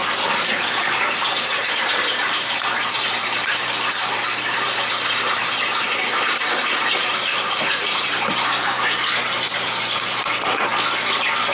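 Aquarium water circulating with a steady trickle and drip, broken by faint scattered ticks.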